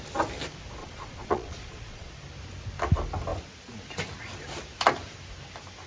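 A ratchet strap's webbing and metal hooks being handled and threaded around a transmission: a handful of faint, scattered clinks and rustles.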